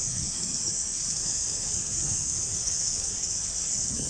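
Steady, high-pitched chorus of cicadas singing without a break, with low wind buffeting on the microphone underneath.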